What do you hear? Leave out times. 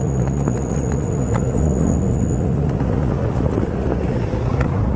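Moped engine running through traffic, its note rising and falling as it speeds up and eases off several times, over low wind rumble on the microphone.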